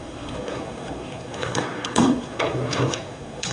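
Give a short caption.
Lego bricks being handled and pressed together on a wooden tabletop: scattered sharp plastic clicks and taps, a dozen or so.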